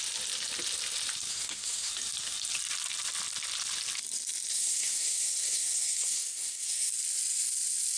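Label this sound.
frying food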